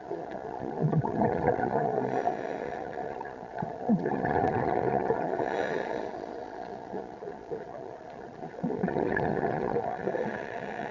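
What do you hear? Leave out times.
Scuba diver breathing through a regulator underwater.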